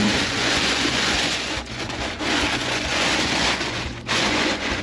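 Clear plastic packaging bag crinkling and rustling as a throttle-body unit is pulled out of it, in several loud bursts with short pauses.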